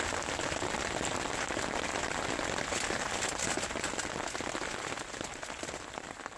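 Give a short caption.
Steady rain falling.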